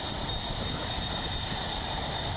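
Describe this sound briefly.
Twin turbofan engines of a Cessna Citation business jet at high power on its take-off roll.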